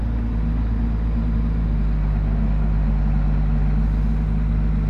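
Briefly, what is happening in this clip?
Skogsjan forestry harvester's diesel engine running steadily.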